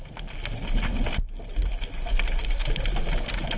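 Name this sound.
underwater noise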